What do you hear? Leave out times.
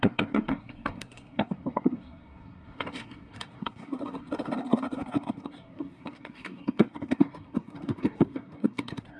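A wood chisel being struck again and again, chopping a slot into a wooden block: runs of sharp knocks with short pauses between them.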